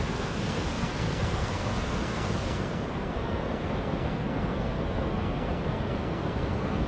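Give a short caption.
Steady rushing roar of a waterfall.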